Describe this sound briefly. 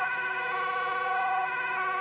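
Two-tone sirens of several fire service vehicles sounding together, their alternating high and low notes overlapping out of step.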